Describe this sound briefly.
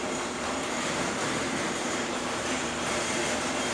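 Electric garage door opener running as it lowers a sectional steel garage door: a steady mechanical rumble with a low hum as the door rolls down.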